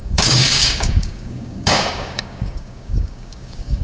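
A single 6mm ARC rifle shot about half a second in, ringing out afterwards. A second, weaker sharp report follows about a second and a half later.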